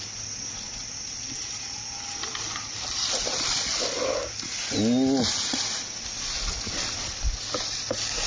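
A cow mooing twice: a short, arching low moo about halfway through and a longer one near the end.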